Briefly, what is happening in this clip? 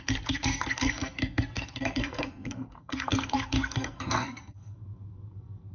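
Eggs beaten with a metal fork in a ceramic bowl.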